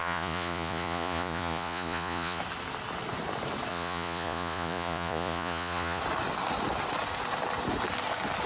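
Toyota Tacoma pickup's tyres rolling over a gravel road: a steady crackle of small stones under the tread, mixed with wind rushing over the microphone. There is a louder rush at the very start.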